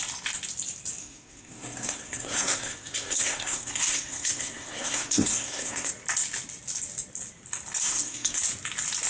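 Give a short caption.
Pink slime with hand lotion being squeezed and kneaded between the fingers, making irregular wet crackling and small popping clicks.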